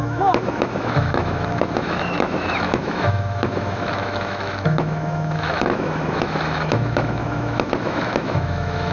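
Aerial fireworks bursting: a string of sharp bangs at irregular intervals, well over a dozen, some coming in quick pairs.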